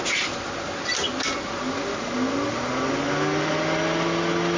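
Power push-button of a Wavetek 178 clicking twice about a second in, then the unit's cooling fan spinning up: a hum that rises in pitch and settles into a steady tone.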